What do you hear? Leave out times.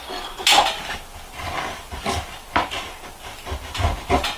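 Irregular wooden knocks, scrapes and rubbing as charred pine ceiling boards are worked into place overhead by hand.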